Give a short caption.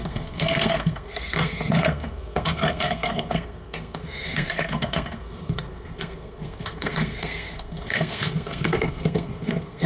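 Keys being tried one after another in the keyhole of a mortise bolt lock: rapid metallic clicking, rattling and scraping, with none of them fitting.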